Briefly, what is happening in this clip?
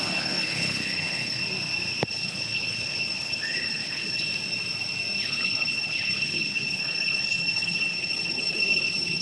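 A steady, high-pitched insect drone.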